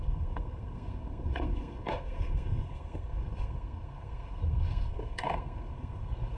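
A few sharp clicks and knocks from the electric bike being handled, the loudest a little over one and a half seconds in and the last with a short ring, over a low rumble.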